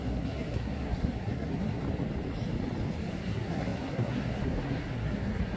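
Steady wind noise rumbling on the microphone at the seashore, with small waves washing up on the beach.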